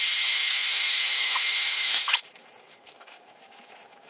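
Power drill running with a twist bit boring into the cast axle housing: a loud steady hiss with a steady whine through it, cutting off suddenly about two seconds in. After it, faint quick clicks of a ratcheting tap handle cutting threads in the hole.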